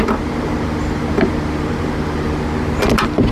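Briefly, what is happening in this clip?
Sharp plastic and metal clicks and knocks as a screwdriver and the mirror's wiring plug are worked against the connector inside a car door.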